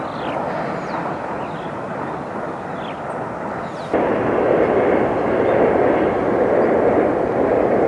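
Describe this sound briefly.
Steady outdoor background rush.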